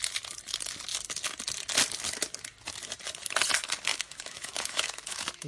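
Foil wrapper of a Pokémon TCG Primal Clash booster pack crinkling and tearing as it is ripped open by hand, a busy run of crackles that lasts almost to the end.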